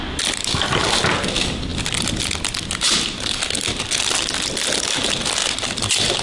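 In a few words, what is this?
plastic wrap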